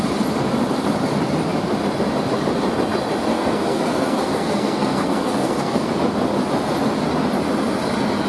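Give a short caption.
Freight train cars rolling past at speed: a steady rumble and rattle of steel wheels on the rails.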